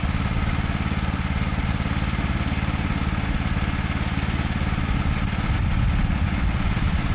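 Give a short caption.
Small gasoline engine of a Woodland Mills HM122 portable bandsaw mill idling steadily.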